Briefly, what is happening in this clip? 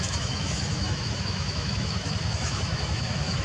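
Steady outdoor background with a constant low rumble and a steady high-pitched drone.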